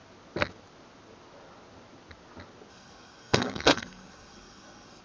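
Sharp clicks of pliers and a small plastic action camera being handled on a tabletop: one about half a second in, then two louder clicks close together near the end, over quiet room tone.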